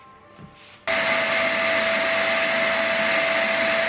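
Canister vacuum cleaner switched on about half a second in, then running steadily with a constant whine, drawing the air out of a vacuum storage bag of clothes.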